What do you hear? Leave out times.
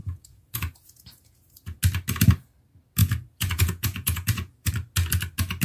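Keys of a pink desktop calculator with round, typewriter-style buttons being pressed to add up a column of figures.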